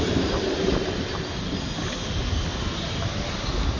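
Steady outdoor rumble of road traffic mixed with wind buffeting the phone's microphone.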